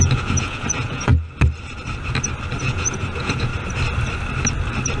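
Spinning reel being cranked, with faint regular ticking over a steady hiss, and two sharp knocks a third of a second apart about a second in.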